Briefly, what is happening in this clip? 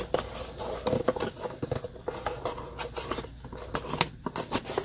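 Hands rummaging among packaging and metal miniature pieces: many small irregular clicks and light rustling.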